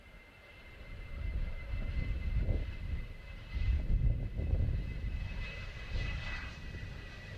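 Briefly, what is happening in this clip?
Twin General Electric J79 turbojets of an RF-4 Phantom running at low power on the landing roll-out. A steady high whine drifts slowly lower over a deep rumble, growing louder as the jet comes nearer.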